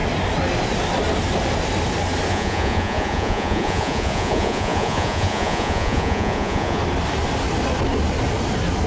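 Heritage tram running steadily along the track, heard from on board: a continuous rumble of wheels on rail and running gear.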